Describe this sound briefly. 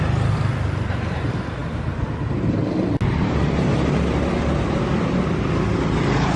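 Honda Brio engine running through an aftermarket NDK DK-03v3 bass muffler as the car is driven.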